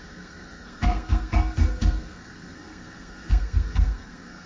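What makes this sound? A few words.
hiss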